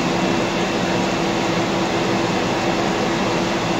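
Steady room tone: an even hiss with a faint constant hum, and no sudden sounds.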